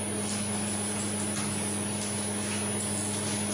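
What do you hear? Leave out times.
Room tone: a steady low electrical hum, with a few faint clicks from the computer's keyboard and mouse.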